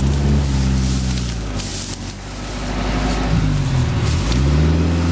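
UAZ-469 off-roader's engine revved hard while stuck in mud: it climbs at the start and is held, drops off about one and a half seconds in, then climbs again about three and a half seconds in and is held high.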